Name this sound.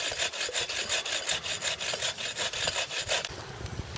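hand saw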